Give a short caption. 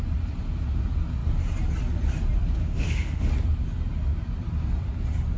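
Inside a moving ADL Enviro400EV battery-electric double-decker bus: a steady low rumble of tyres and road through the body, with a few brief clatters from the bus's fittings.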